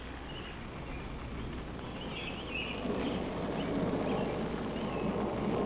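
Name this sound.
birds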